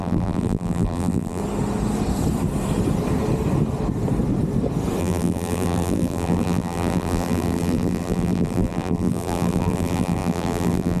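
Steady road traffic, a continuous rumble of passing vehicles.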